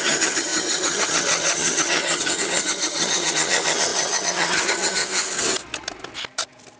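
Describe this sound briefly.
Scroll saw running, its fine blade stroking up and down very rapidly as it cuts through a thin wooden board.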